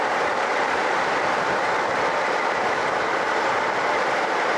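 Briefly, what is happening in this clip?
Diesel locomotive running steadily and loudly.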